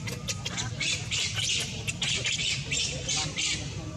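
Baby macaque screaming: a rapid run of short, shrill squeals, about a dozen, from about a second in to near the end.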